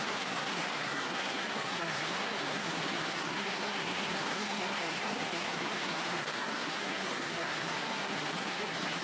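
A small stream running over rocks, a faint, steady rush of water.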